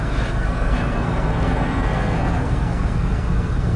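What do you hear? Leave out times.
Steady low rumble inside a stationary car with its engine idling.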